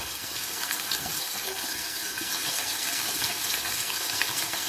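Tarka of oil, tomato sauce and cumin seeds sizzling steadily in a small stainless steel saucepan, a fine crackling hiss. There is a single knock right at the start.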